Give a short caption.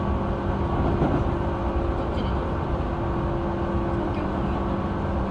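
Tobu 9000 series chopper-controlled electric train running at speed, heard inside the passenger car: steady motor whine tones over the rumble of wheels on rail.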